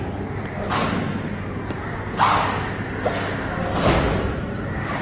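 Karate gi snapping sharply with each strike of a kata: five crisp snaps about a second and a half apart, the first the loudest.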